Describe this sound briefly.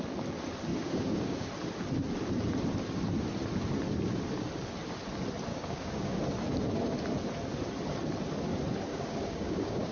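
Tropical storm noise: a steady rushing like heavy rain and wind.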